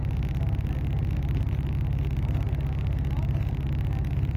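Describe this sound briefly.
Passenger train running along the line.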